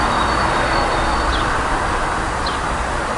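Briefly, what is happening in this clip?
Outdoor ambience.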